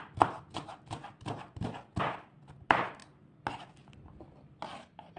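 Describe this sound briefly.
Chef's knife chopping red bell pepper strips on a wooden cutting board.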